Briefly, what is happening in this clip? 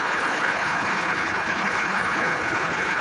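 Motor-driven fruit juice extractor running steadily while watermelon pieces are fed in and crushed, with a loud, even mechanical noise.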